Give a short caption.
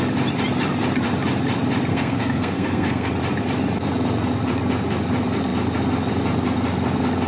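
A machine running steadily with a low hum.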